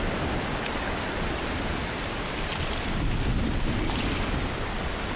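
Outdoor ambience: a steady rushing noise with gusty low rumbling, swelling a little past the middle.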